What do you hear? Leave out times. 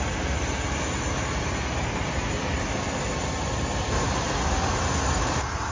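Steady, loud engine noise on an airport apron beside a turboprop airliner during boarding.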